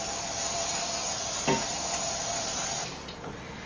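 Aerosol can of non-stick cooking spray hissing steadily into a glass baking dish, cutting off about three seconds in, with a single light knock midway.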